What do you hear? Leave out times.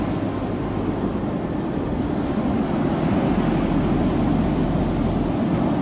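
Seawater rushing and surging through an open hull door onto a ship's flooding lower deck, a loud, steady wash of water.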